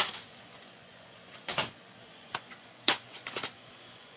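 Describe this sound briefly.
Plastic DVD cases clacking against each other as they are handled and stacked: a handful of short, sharp clicks at uneven intervals.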